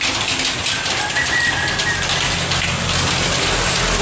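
Aerosol can of WD-40 spraying onto the roller bearings of a stripped Canon iR photocopier frame: a crackly, spattering hiss that flushes and lubricates the bearings so they turn smoothly. A low hum rises in the second half.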